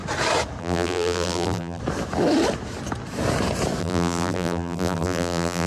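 Zipper of a nylon waterproof sleeping bag cover being drawn in several short pulls, with the fabric rustling and scraping as it is pulled over the sleeping bag.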